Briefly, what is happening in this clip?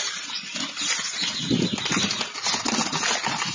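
Small plastic wheels of a child's three-wheeled kick scooter rolling and rattling over brick paving stones, a quick run of clicks as they cross the joints.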